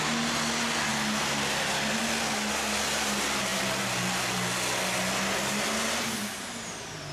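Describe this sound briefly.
Diesel engine of a modified John Deere 4430 pulling tractor running at full power as it drags a weight-transfer sled down the track.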